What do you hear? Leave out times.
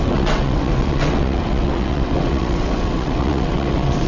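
Inside the cabin of a JNR-type resistor-controlled electric train, which the uploader believes to be a 413 series, running steadily: an even rumble of wheels on rail under a steady motor hum. A scattering of sharp clicks comes through now and then.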